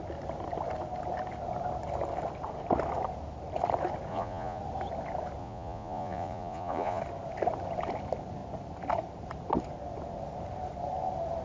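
Water splashing and lapping as a hooked fish thrashes at the surface beside a float tube, with scattered sharp knocks, the loudest about nine and a half seconds in, over a steady hum.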